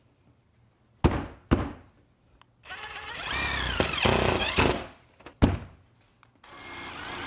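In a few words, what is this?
impact driver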